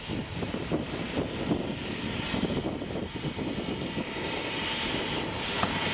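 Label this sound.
jet engine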